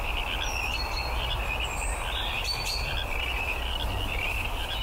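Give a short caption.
A chorus of frogs calling steadily and densely, with scattered short bird chirps above it.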